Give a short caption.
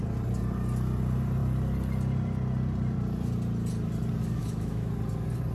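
A motor vehicle's engine running steadily as it drives.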